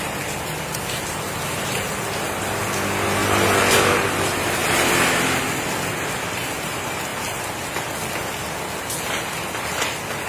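Steady rain falling on wet pavement. In the middle a vehicle passes on the wet road, its low engine hum and tyre hiss swelling and fading.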